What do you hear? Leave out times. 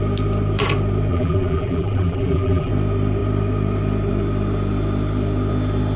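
Electric sewing machine stitching a side seam. A few light handling clicks.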